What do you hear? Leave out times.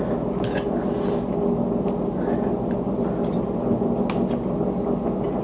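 Close-up chewing and biting of French toast, with scattered short clicks from the mouth and from a fork and knife on the plate while cutting, over a steady low hum.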